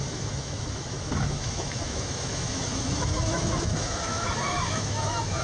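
Hens clucking softly, with short calls that bend in pitch, over a steady background hiss.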